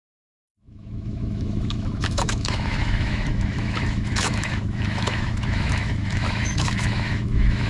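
Boat engine running steadily, with water rushing along the hull and a few sharp knocks. It cuts in suddenly about a second in.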